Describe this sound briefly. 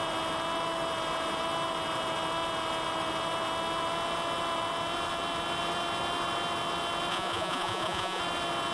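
C1 Chaser flying wing's electric motor and propeller running at a steady cruise, heard from on board as an even, unchanging whine over a haze of wind noise.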